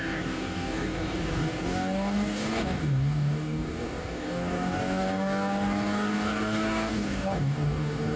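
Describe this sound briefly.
Car engine accelerating hard in a drag run, heard from inside the cabin.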